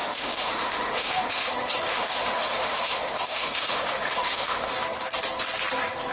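Small plastic bag of resin diamond-painting drills crinkling, with many small irregular clicks and ticks as a thin stick pokes and stirs the drills, which are clinging inside from static.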